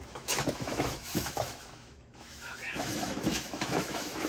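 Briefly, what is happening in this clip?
Cardboard boxes and their contents being shifted and handled: irregular knocks, scrapes and rustling of cardboard.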